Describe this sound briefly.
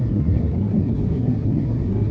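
Cabin noise of an Airbus A321 climbing after takeoff: the engines and rushing airflow make a steady low rumble heard from a window seat.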